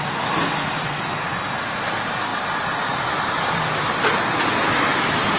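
Wagner heat gun running with a steady blowing hiss, held close to faded black plastic fender trim to warm it and restore its colour.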